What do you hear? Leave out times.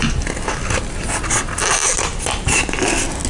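Scissors cutting through thin cardboard: a series of faint, irregular snips and crunches.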